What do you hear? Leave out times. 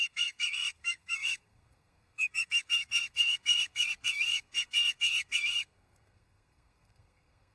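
Osprey calling close to the microphone.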